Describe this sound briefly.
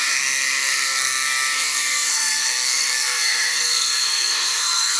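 Cordless Denzel angle grinder cutting through a thick-walled metal pipe with an abrasive cut-off disc. It makes a steady high-pitched whine, and the pitch dips several times as the disc bites under load.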